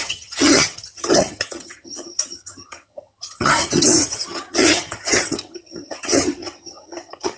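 Close-up eating noises of a man biting and sucking meat off a cooked animal head by hand, in a series of loud bursts with a brief silence about three seconds in.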